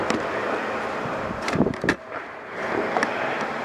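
Ball hockey play: sharp knocks of sticks and ball over steady background noise, with a quick cluster of two or three loud cracks about one and a half seconds in.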